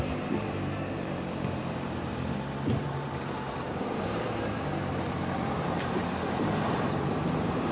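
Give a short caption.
Three-wheeler (auto-rickshaw) engine running, getting steadily louder.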